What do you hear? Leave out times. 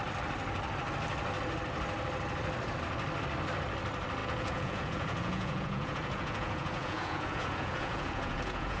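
Motor-driven sugar cane roller press running with a steady engine-like drone while cane stalks are fed through its steel rollers to be crushed for juice.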